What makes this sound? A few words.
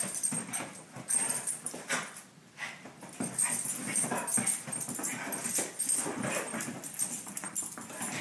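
dog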